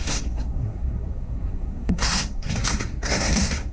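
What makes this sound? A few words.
wrench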